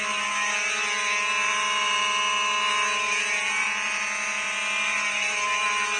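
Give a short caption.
A Simplex pull station is pulled with a short clack.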